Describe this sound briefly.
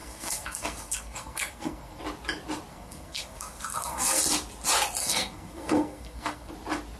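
A person chewing and crunching raw salad vegetables close to the microphone, with irregular crisp crunches.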